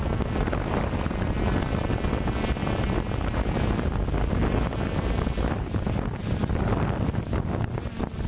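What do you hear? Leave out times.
A small FPV drone's electric motors and propellers running in flight, heard through heavy wind buffeting on the onboard camera's microphone.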